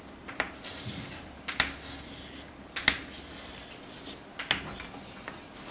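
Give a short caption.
Handwriting.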